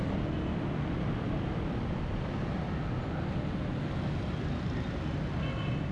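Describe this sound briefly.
A small motorcycle running with steady engine and road noise while riding through city traffic, with surrounding vehicles' horns tooting briefly many times, about a dozen short honks scattered through.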